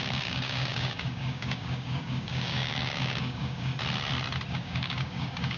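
GMC Sonoma's LS V8 engine idling steadily, with stretches of hiss and light clicks coming and going over it.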